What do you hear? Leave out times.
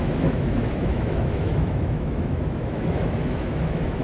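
Steady sea surf washing among concrete breakwater tetrapods, with wind rumbling on the microphone.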